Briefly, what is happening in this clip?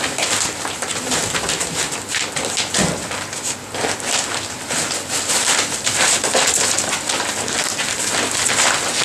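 Poodle puppies playing and tugging at a black plastic sheet: quick crinkling and rustling of the plastic, with scattered small clicks and scuffles.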